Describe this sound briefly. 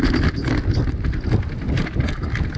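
Mountain bike descending a dirt forest trail, heard from a camera mounted on the bike: steady tyre noise over dirt and roots with constant rattling and sharp knocks from the bike.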